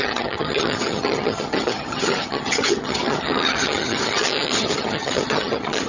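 Fingers scratching and picking at the tab slots of a cardboard box: a string of faint scrapes and small taps on the cardboard.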